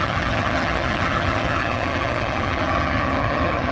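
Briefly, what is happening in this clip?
Small crawler bulldozer's diesel engine running as it works, its pitch rising and falling in slow sweeps.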